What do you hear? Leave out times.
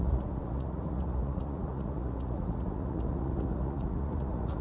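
Car driving, heard from inside the cabin: a steady rumble of engine and road noise.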